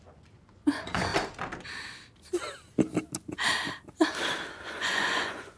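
Soft sounds of two people standing close together: breathing and clothes rustling, with a light knock about a second in and a few small clicks after it.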